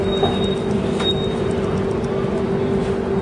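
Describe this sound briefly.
Steady hum and rumble inside a Shatabdi Express executive-class chair car coach.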